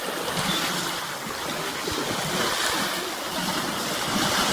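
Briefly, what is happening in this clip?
Water sloshing and splashing around an elephant's legs as it wades through a shallow river, a rushing splash that swells and eases unevenly.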